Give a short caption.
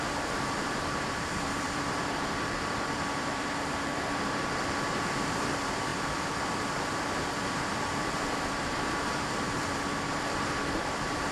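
A radio-controlled FPV aircraft's motor and propeller in flight, holding a steady hum at constant throttle under a loud, even rush of air.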